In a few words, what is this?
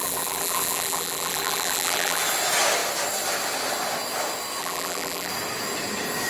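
freight train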